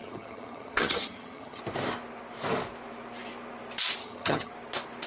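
Pneumatic nail gun firing nails into wooden boards, toenailing the joints of a frame: sharp shots, two close together about a second in, then four more in quick succession near the end.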